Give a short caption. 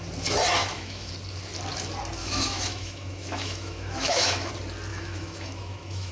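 Metal spoon stirring chicken gravy and fresh herbs in a pressure cooker pot.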